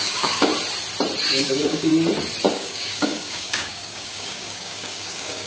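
A stir-fry sizzling steadily in a steel wok over a gas burner, with heavy steam, while a spatula knocks against the wok about five times as the food is stirred.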